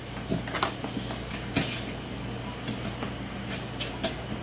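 Metal spoon scraping seeds and pulp out of a halved honeynut squash, with a few soft scattered taps and clicks.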